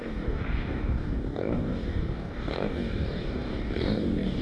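The engine of a giant-scale Extra 330SC radio-control aerobatic plane runs in flight, its pitch swelling and falling several times as the throttle and the plane's passes change. Wind rumbles on the microphone underneath.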